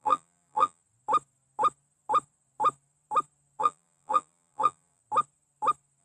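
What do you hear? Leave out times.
White-breasted waterhen calls.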